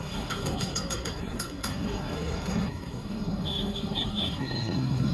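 Steady street traffic noise, with a run of light metallic clinks in the first two seconds and short horn toots in the last two seconds.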